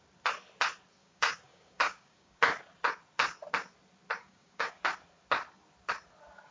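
A series of short, sharp clicks or taps at an uneven pace, about two a second.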